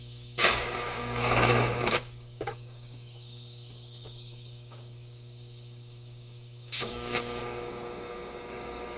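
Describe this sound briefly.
TIG welding arc on a tungsten that the welder says is contaminated.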